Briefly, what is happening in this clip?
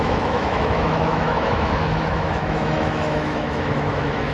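Diesel locomotives of a freight train running past, a steady engine rumble.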